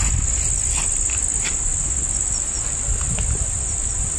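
Steady high-pitched chorus of insects shrilling, with a low rumble and a few faint ticks beneath it.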